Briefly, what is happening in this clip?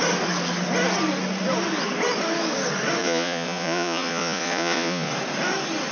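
Several electric 1/8-scale RC off-road buggies racing, their brushless motors whining up and down in pitch as they accelerate and brake around the track, many overlapping at once.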